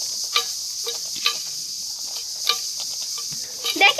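Insects droning steadily in a high band, with a few sharp taps, three in all, that fit a hen's beak pecking grain from a steel bowl.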